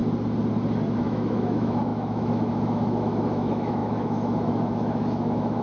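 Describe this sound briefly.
Class 153 diesel railcar in motion, heard inside the passenger saloon: the steady hum of its underfloor Cummins six-cylinder diesel engine over the rumble of the running train.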